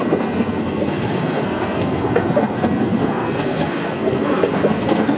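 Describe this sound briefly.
Double-stack intermodal freight cars rolling past close by: a steady, loud sound of steel wheels on rail with frequent clicks as the wheels pass over rail joints.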